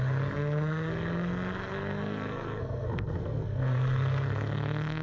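Ford Mustang Shelby GT500's V8 accelerating hard, its pitch climbing. About three seconds in it drops at a gear change, then climbs again.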